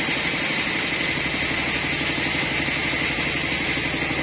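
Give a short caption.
Engine-driven sawmill running steadily while a large trembesi (rain tree) slab is pushed through the saw, a constant engine drone with a high hiss over it.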